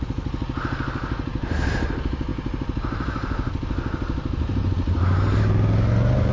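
Kawasaki KLR250's single-cylinder four-stroke engine idling with an even, rapid pulse. About four and a half seconds in, an ATV's engine grows louder and steadier as it comes up and passes close by.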